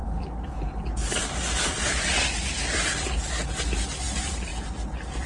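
Paper napkin rubbing and rustling against a mouth and beard, a scratchy rustle that starts about half a second in and goes on for several seconds.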